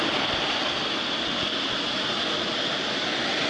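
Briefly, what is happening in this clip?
Ocean surf breaking and washing up the beach.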